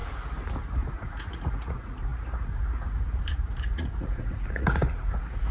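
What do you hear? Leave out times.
A cat eating from a small bowl: faint, irregular clicks and crunches.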